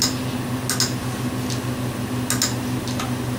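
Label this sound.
computer mouse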